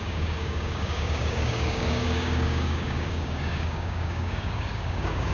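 Diesel engines of EMD GP40-3 locomotives running under load, a steady low rumble, as the train rolls past on jointed track.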